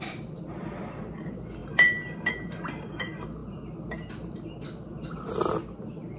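A metal spoon clinking against a ceramic coffee mug: one sharp ringing strike about two seconds in, then a few lighter taps. A brief soft noise follows near the end.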